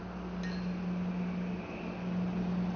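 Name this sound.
machine hum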